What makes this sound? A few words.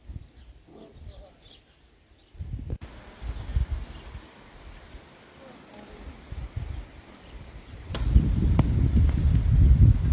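wind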